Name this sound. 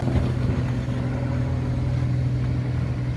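engine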